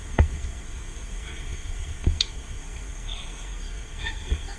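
A few sharp clicks with a low knock in them, about two seconds apart.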